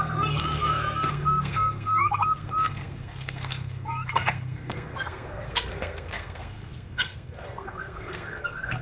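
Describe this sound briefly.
Domestic turkeys calling while pecking at papaya leaves held through wire mesh.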